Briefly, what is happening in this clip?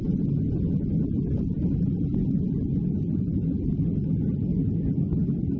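Jet airliner at takeoff power heard from inside the passenger cabin: a loud, steady, low rumble of engine and airflow noise that stays even through the takeoff roll and climb.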